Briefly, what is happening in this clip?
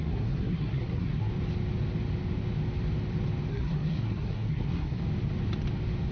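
Cabin noise of an Airbus A320 on the ground with its jet engines idling.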